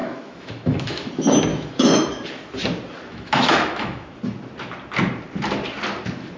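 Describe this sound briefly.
Wooden exterior door being swung and worked in its frame: a series of separate knocks and thuds as it bumps and closes against the jamb.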